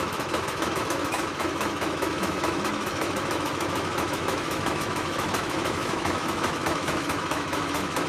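ATCO Ensign B17 cylinder mower's small petrol engine running steadily just after being pull-started.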